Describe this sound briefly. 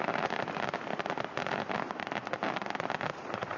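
Fireworks finale: a dense barrage of aerial shells bursting and crackling.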